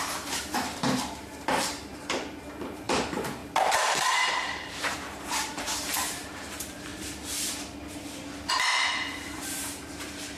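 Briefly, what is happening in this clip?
Irregular knocks and clatter of a hoverboard's hard plastic and metal frame being set down and shifted on metal support blocks. Three louder clanks ring briefly.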